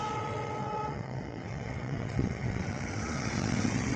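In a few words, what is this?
horn, road traffic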